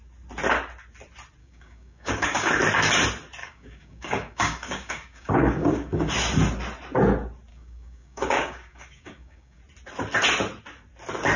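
A tarot deck being shuffled by hand: cards rustling and slapping together in short, uneven bursts with brief pauses between them.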